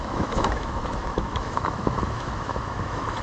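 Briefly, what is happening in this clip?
Dirt bike coasting downhill with the engine off: tyres rolling over rough, rocky dirt, with scattered knocks and rattles from the bike.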